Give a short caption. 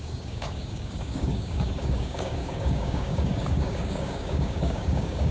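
Wind buffeting the microphone outdoors.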